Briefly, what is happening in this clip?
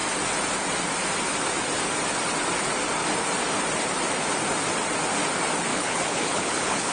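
Heavy rain pouring steadily onto the station platform, its canopy roof and the tracks: a loud, even hiss that does not let up.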